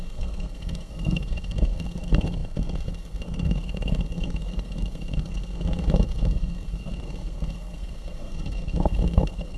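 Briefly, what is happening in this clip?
Hummer H3 driving on a wet gravel road.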